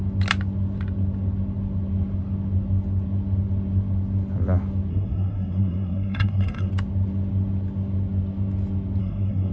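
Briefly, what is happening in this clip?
Steady low mechanical hum, with a scattering of small sharp plastic clicks as a Logitech wireless mouse and its AA battery are handled, the battery taken out and refitted.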